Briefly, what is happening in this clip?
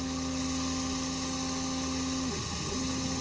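CNC-converted mini mill cutting quarter-inch steel plate with a quarter-inch carbide roughing end mill at 4,500 RPM under flood coolant: a steady machine whine with several held tones.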